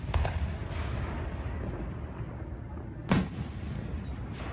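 Aerial fireworks shells bursting overhead: a sharp bang about a third of a second in and a louder one about three seconds later, with a low rumble between them.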